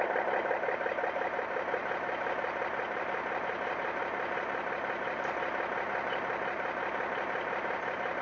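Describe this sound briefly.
1979 Peterbilt 359's Cummins Big Cam 4 straight-six diesel idling steadily.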